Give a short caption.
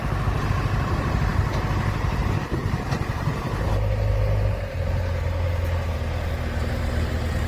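Diesel engines running steadily.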